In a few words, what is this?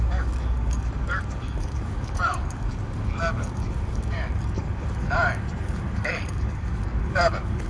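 pedestrian signal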